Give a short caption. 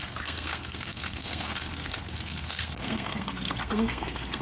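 KitKat bar wrappers being torn open and crinkled by hand, the red wrapper and the inner foil giving a run of irregular sharp crackles.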